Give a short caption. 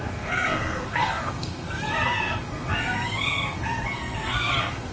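A litter of newborn beagle puppies, about half an hour old, squeaking and crying while rooting and nursing at their mother: many overlapping short, high cries that rise and fall in pitch, one after another without a break, over a steady low hum.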